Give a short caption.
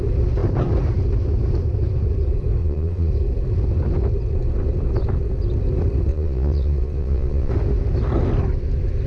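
Loud, steady rumble of a moving bike ride, road and wind noise on the microphone, with scattered short knocks and rattles throughout.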